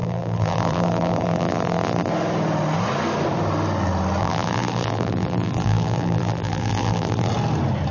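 Rock bouncer buggy's engine running hard on a steep rocky climb, with quick rev blips that rise and fall about three and five seconds in.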